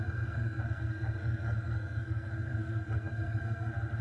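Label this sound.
drone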